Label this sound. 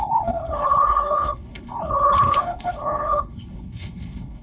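chicken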